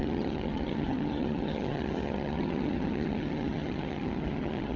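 Busy city street ambience: a steady wash of traffic noise with faint voices of passers-by.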